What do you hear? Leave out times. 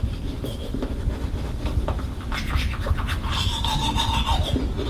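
Teeth being brushed: a continuous, fast scratchy scrubbing.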